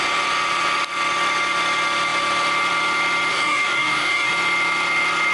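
CNC wood-turning lathe running steadily while cutting a spinning wooden baseball bat blank: a steady high whine over the hiss of wood being cut, with a brief drop about a second in.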